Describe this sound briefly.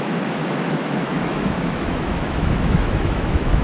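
Steady wash of surf breaking on a rocky beach.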